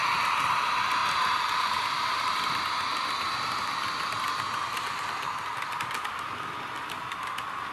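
H0-scale PIKO EU07 electric locomotive model with an onboard sound module, giving a steady hissing running sound that slowly fades as the locomotive moves away. From about six seconds in, the passing wagons' wheels click irregularly on the track.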